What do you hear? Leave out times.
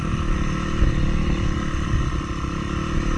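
A vehicle engine running steadily on a mountain trail.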